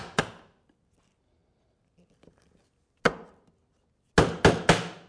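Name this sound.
bandsaw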